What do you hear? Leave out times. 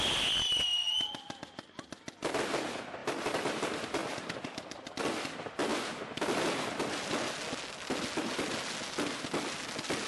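Consumer firework cakes firing. Early on there is a loud hissing rush with a whistle that falls in pitch.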